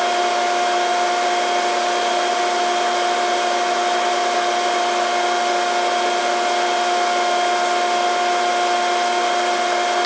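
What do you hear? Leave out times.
Steady mechanical whir, like a fan or blower running, made of several fixed tones over a hiss.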